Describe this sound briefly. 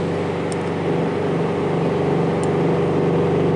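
A steady mechanical hum with a low, even pitch, and a few faint clicks.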